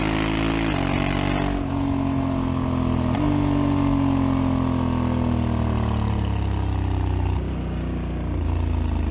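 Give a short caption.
Honda Africa Twin CRF1100L's 1084 cc parallel-twin heard through its stock exhaust while riding. The revs climb under acceleration and drop sharply at each upshift, easing down in between, several times over.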